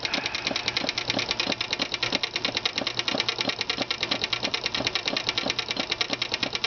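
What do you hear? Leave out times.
Antique miniature live-steam plant running.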